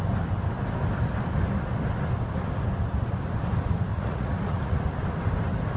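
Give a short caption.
Steady low rumble of engine and road noise heard inside a moving van's cabin, with a few faint clicks.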